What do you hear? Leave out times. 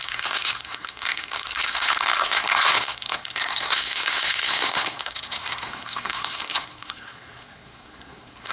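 Crinkling and crackling of a clear plastic stamp sheet being handled and peeled off its plastic backing sheet.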